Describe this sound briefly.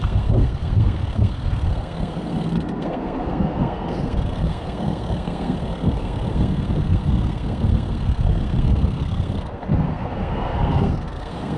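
Mountain bike in motion, heard from the rider's camera.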